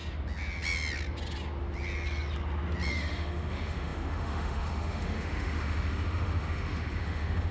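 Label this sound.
bird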